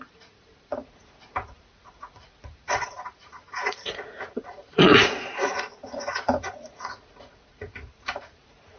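Small clicks and taps of wire, a connector and a soldering iron being handled during soldering, with one louder, brief rustling scrape about four and a half seconds in.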